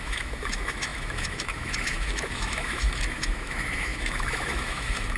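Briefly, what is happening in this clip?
A kayak paddle splashing and water sloshing against a sit-on-top kayak's hull, over steady wind noise.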